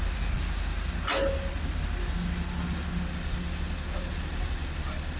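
Loaded light dump truck's diesel engine running with a steady low rumble as it drives off along a dirt haul road, with one sharp clank and a brief ring about a second in.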